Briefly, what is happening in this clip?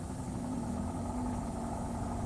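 Homemade pontoon dive boat's motor running steadily at low speed as the boat is brought in to the beach.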